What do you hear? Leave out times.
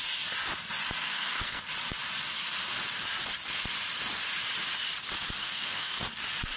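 Fiber laser cutting machine cutting 1 mm stainless steel sheet.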